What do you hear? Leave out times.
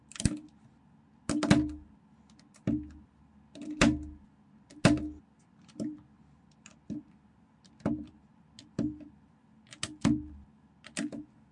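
Plastic building bricks being pressed onto a baseplate and onto each other, one at a time.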